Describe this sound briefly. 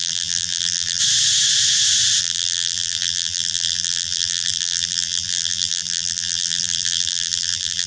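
A loud, steady chorus of insects: a shrill, high buzz that holds without a break.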